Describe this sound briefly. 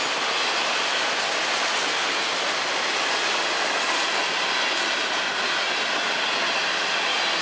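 Florida East Coast Railway freight cars rolling steadily past close by: a continuous rumble and rattle of wheels on rail, with a faint wavering squeal from the wheels.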